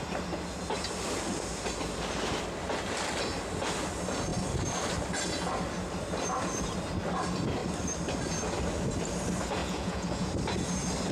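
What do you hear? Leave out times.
Railway coaches rolling slowly over rail joints and switches.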